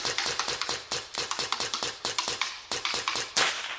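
Huben GK1 semi-automatic PCP air pistol, the Germany-legal 7.5-joule version, fired in rapid succession: a quick string of sharp shots, several a second, that stops about three-quarters of the way through and dies away.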